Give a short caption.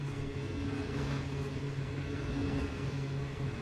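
Loaded coal hopper wagons of a long narrow-gauge freight train rolling past at steady speed: a continuous rumble of wheels on rails with a steady hum and occasional clicks and knocks from the wheels.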